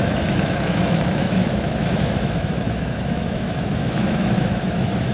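Several quarter midget race cars' single-cylinder clone engines running together at racing speed, a steady engine drone as the cars lap the dirt oval.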